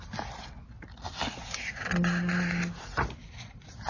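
Pages of an album photobook being turned and handled: light paper scrapes and scattered clicks, the sharpest click a little past halfway. A brief steady hum sounds just before that click.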